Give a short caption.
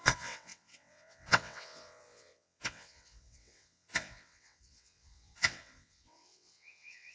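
Pickaxe striking stony ground.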